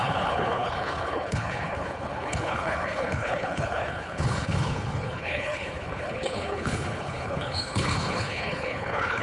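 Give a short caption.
A volleyball being struck and bouncing on a hardwood gym floor: a string of sharp knocks with echo in a large hall, mixed with players' short shouted calls.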